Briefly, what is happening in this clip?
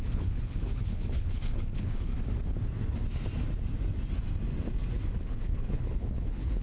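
Double-stack intermodal container train's well cars rolling past: a steady, loud rumble of steel wheels on rail, with scattered clicks.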